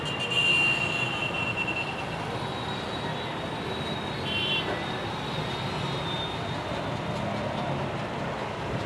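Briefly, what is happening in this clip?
Steady noise of busy road traffic and strong wind.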